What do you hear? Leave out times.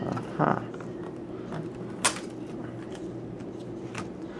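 Hard clear plastic display box being handled and opened.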